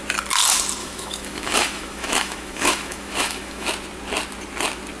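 A person biting into a crisp Lay's Magic Masala potato chip with one loud crunch about half a second in, then chewing it with short crunches about twice a second.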